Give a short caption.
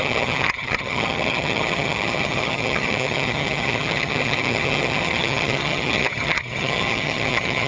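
D class inflatable lifeboat running at speed through a rough swell: a steady, loud blend of outboard engine, wind and rushing water. The level dips briefly a few times.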